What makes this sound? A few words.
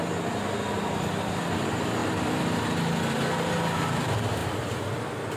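traffic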